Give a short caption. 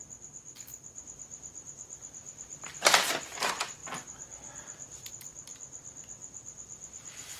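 A cricket chirping in a steady high trill, over a few sharp clicks and knocks from small tools and parts being handled.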